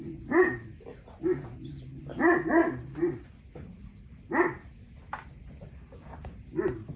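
A dog barking in short, sharp barks, about seven in all and some in quick succession, with a couple of light clicks between them.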